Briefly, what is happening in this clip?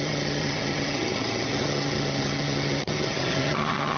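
CNC machining centre spindle driving an indexable helix drill through S50C steel by helical interpolation, with through-tool coolant.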